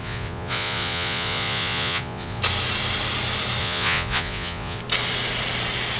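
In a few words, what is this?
spray can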